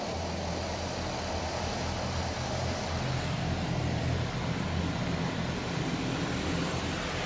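Mark VII ChoiceWash XT in-bay car wash running, heard from inside the car's cabin: a steady low hum under the hiss of spray and foam hitting the glass and body. The spray grows louder about three seconds in.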